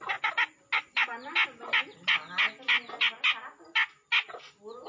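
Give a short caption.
A caged cucak jenggot (grey-cheeked bulbul) calling in four bouts of quick, sharp repeated notes, with short pauses between bouts. It is a young untrained bird that has just begun to call regularly.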